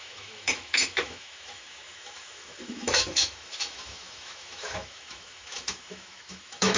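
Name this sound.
dishes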